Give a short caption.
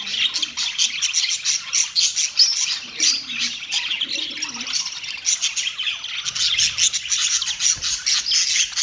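Budgerigars warbling and chattering: a steady, unbroken stream of fast, high chirps, squawks and clicks.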